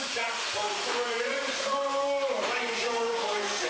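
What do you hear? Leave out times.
A crowd of voices singing together over a steady hiss of steam vented by the Man Engine, a giant mechanical miner puppet.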